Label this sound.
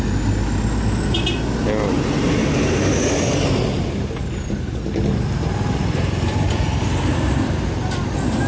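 truck engine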